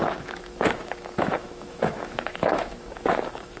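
Footsteps of a person walking at a steady pace, about three steps every two seconds.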